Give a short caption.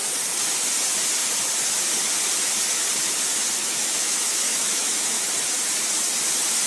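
Heavy wind-driven rain pouring down in a steady, loud hiss.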